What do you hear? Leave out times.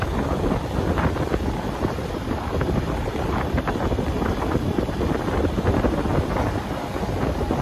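Small waterfall pouring: a steady, loud rush of falling and splashing water.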